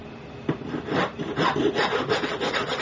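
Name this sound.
hand file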